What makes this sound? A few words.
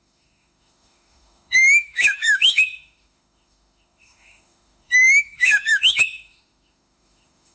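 bird call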